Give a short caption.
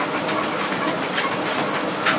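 A motorised treadmill running under a person and a large dog walking together on the belt.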